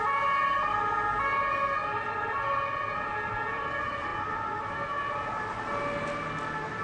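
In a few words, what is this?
police siren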